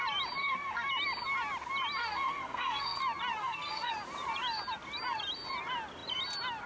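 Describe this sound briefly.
A flock of geese honking, many short calls overlapping.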